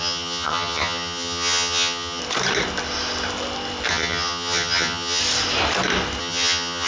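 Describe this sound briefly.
Cookware clinking and knocking at scattered moments as green pepper strips are stirred with a wooden spoon into a steel pan of potato and minced-meat stew. A steady electrical hum runs underneath.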